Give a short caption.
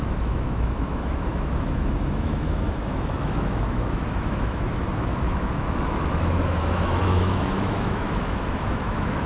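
City street traffic: a steady rumble of engines and tyres.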